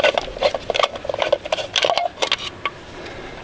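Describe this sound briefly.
Hand tool working the retaining screw out of a trailer wheel's metal centre cover: a quick run of small clicks and scrapes.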